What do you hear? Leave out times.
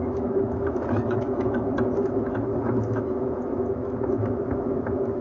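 Steady MT54 traction motor whine of a JNR 115 series 1000-subseries electric train, heard from inside its motor car at steady speed, under the rumble of the wheels on the rail. The whine holds a constant pitch, with scattered short clicks throughout.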